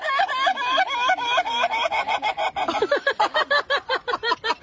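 Rooster giving a long, rapid stuttering call of quick rising-and-falling notes, about eight a second, dropping lower in pitch about three seconds in.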